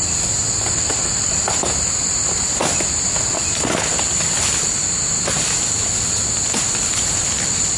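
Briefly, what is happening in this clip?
Steady high-pitched insect chorus throughout. Over it come scattered sharp cracks and snaps of bark being pried and torn off a dead tree trunk by hand.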